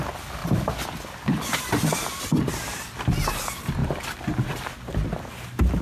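Footsteps and irregular knocks of a person walking across a catamaran's deck, with some rustling between them; the sharpest knock comes about two and a half seconds in, and another just before the end.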